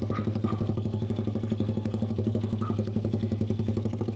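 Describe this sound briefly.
Suzuki Raider 150 single-cylinder four-stroke engine, fitted with a 28 mm UMA carburettor, idling steadily through an aftermarket AUN exhaust.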